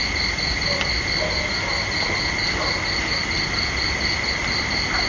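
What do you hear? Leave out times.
Insects trilling steadily.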